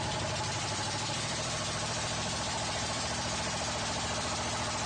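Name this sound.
boat engine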